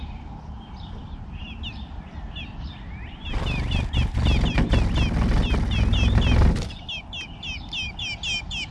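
Sparrows chirping over and over in quick, short, down-slurred notes, several a second, getting busier about three and a half seconds in. A louder low rumble comes in with them for about three seconds and then drops away.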